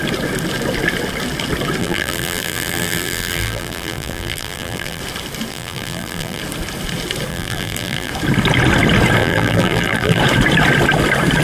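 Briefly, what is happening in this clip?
Underwater sound picked up by a dive camera in its housing.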